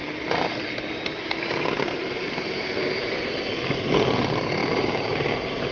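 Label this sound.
hand mixer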